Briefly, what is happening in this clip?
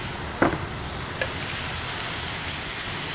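Apple snail and mushroom stir-fry sizzling steadily in a hot wok as sauce is poured in and the food is stirred.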